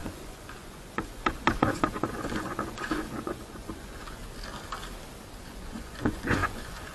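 Plastic bag and bubble wrap crinkling and crackling as hands pull and tear at the wrapping, in a dense flurry from about half a second in and a shorter one near the end.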